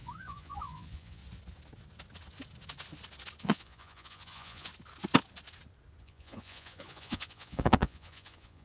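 Scattered knocks and thuds of hands, feet and tools on the wooden outhouse. Two sharp knocks come in the middle, and a cluster of low thumps, the loudest, comes near the end.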